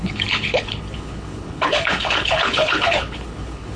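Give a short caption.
Liquid sloshing in a handheld container in several short bursts, with light knocks and clicks.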